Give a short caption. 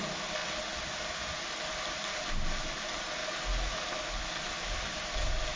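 Steady hiss from a pot heating on an electric hot plate, with a few soft knocks scattered through it.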